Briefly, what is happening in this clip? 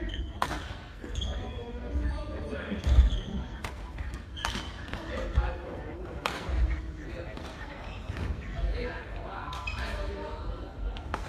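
Badminton rackets striking shuttlecocks in rallies, heard as many sharp clicks, together with footsteps and shoes on the wooden court floor, echoing in a large sports hall.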